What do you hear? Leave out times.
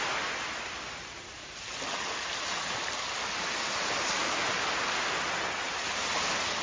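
Small ocean waves washing up onto a sandy beach.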